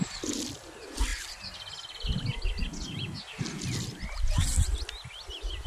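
Small songbirds chirping and singing, with a rapid trill a little over two seconds in, over uneven gusts of wind buffeting the microphone.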